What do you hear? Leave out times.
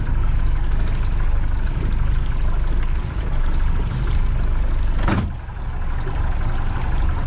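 Fishing boat running under way: a steady engine drone with water rushing past the hull.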